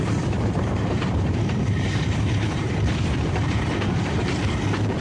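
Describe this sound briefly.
Passenger train running at speed, heard from an open coach doorway: a loud, steady low rumble with the wheels clattering on the rails.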